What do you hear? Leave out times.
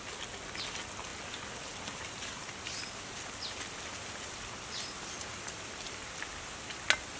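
Soup boiling in a metal cooking pot: a steady bubbling hiss dotted with small pops.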